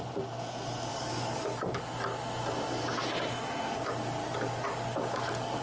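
Back cover of a Dell Inspiron 27 7700 all-in-one being unclipped by hand: the cover rubs and scrapes against the chassis as the retaining clips pop free in a run of sharp clicks, with the loudest snap near the end.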